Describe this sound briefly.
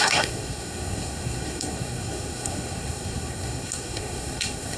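Scissors snipping pieces off lip balm sticks.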